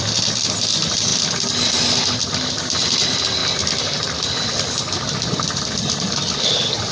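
Nearly cooked fish and vegetable curry simmering in a karahi over a wood fire: a dense crackle of small bubbling pops that thins out after about three and a half seconds.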